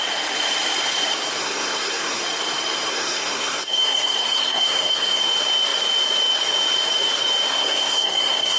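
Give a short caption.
Steady forest ambience: a continuous high-pitched drone with fainter higher tones, typical of tropical insects, over an even rushing noise, stepping louder and quieter abruptly several times.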